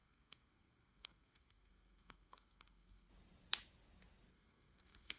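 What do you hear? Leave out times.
Small plastic clicks and scrapes as an Apple Magic Keyboard 2 key's plastic retainer and clips are worked into place with fingers and a small metal pick, with irregular sharp snaps as the clips are pushed down.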